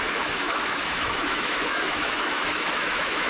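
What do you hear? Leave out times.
Steady rush of running water.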